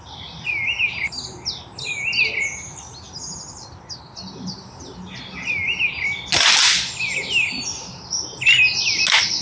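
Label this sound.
air rifle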